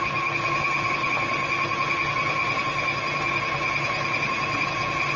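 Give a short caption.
KitchenAid stand mixer running steadily with a constant whine, its beater churning cream cheese and sugar in a steel bowl.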